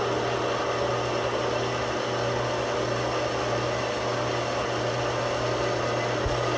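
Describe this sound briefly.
Horizontal metal-cutting band saw running, its blade cutting through square steel tubing: a steady cutting noise over the motor's hum.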